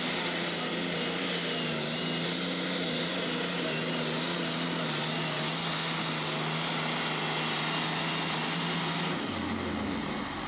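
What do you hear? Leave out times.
Modified pulling tractor's engines running flat out under load as it drags the weight-transfer sled down the track: a loud, steady drone.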